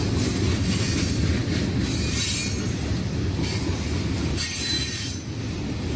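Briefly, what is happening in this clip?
Norfolk Southern freight train with a multi-unit diesel locomotive lashup passing close by.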